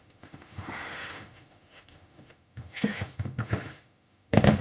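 Wired craft ribbon being pulled off its roll and handled: a rustling crinkle broken by a few short, sharp sounds, the loudest near the end.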